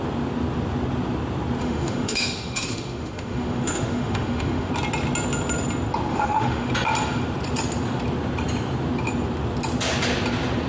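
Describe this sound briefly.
Scattered metallic clinks and knocks of a stainless-steel pressure gauge and its fittings being handled and fitted onto a hose adapter, most of them in the first two-thirds, over a steady background hum.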